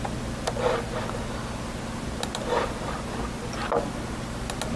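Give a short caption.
Computer mouse clicks and keyboard key presses: about ten sharp clicks at irregular spacing, some in quick pairs.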